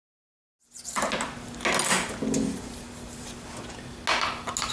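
Small metal parts and hand tools handled on a workbench: light scraping and a few sharp metallic clicks as a steel shaft and a diamond file are set down and picked up, starting about a second in, with the loudest click about two seconds in and two more near the end. A faint steady hum runs underneath.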